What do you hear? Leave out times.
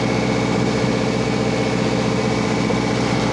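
Steady hum of a small engine running without let-up, with a fast fine flutter in it, while a spinning reel is cranked to bring in a hooked fish.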